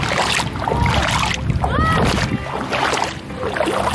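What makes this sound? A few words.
wading footsteps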